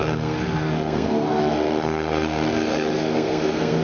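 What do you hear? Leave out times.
Speedway motorcycle's single-cylinder methanol engine running hard.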